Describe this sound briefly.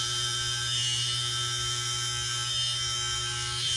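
Electric hair trimmer buzzing steadily while trimming the hair at the side of the head by the ear; a high-pitched, even motor whine.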